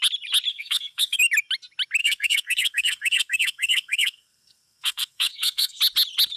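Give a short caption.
Sooty-headed bulbuls giving bouts of fast, agitated chattering calls, the noisy challenge call used to lure in rival bulbuls.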